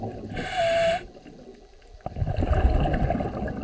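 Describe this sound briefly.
Scuba breathing heard underwater through a regulator.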